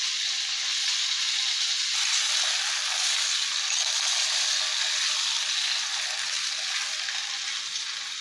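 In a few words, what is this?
frying food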